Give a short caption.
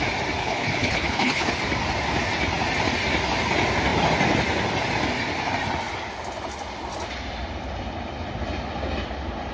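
A locomotive horn sounds in long blasts.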